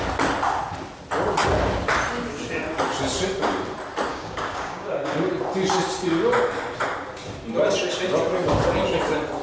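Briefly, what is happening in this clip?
Table tennis rallies: the celluloid ball clicking in quick succession off the rubber-faced paddles and the table top.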